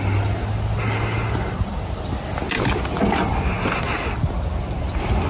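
Two sharp knocks about half a second apart, over faint outdoor background noise and a low hum that stops after about a second.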